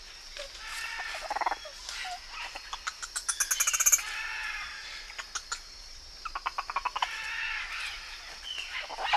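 Animal calls: a series of high cries that rise and fall in pitch, with bursts of rapid chattering about three and a half and six and a half seconds in and the loudest cry just before the end.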